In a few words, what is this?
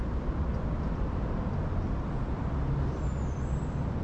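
traffic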